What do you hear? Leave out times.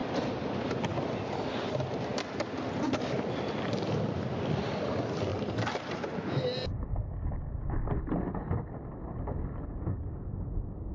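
Skateboard wheels rolling and carving on the concrete bowl, with scattered clacks and knocks from the board and trucks.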